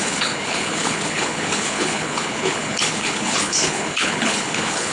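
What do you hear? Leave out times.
Eating sounds from someone eating rice by hand: chewing with scattered sharp wet clicks and smacks.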